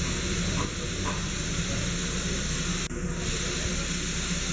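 Darjeeling Himalayan Railway B-class steam locomotive standing in steam, its steam hissing steadily.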